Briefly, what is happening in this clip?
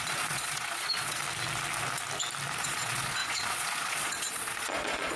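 Pasta with vegetables and scrambled egg sizzling in a nonstick frying pan as it is stirred and tossed with a spatula, with frequent small scrapes and clicks of the spatula against the pan.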